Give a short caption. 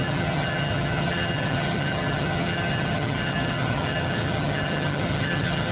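Diesel freight locomotive approaching at low speed.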